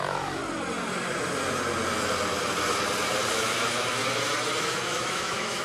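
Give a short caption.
Turbine-powered Vario scale SA-315B Lama model helicopter in flight overhead: a steady turbine whine with rotor noise.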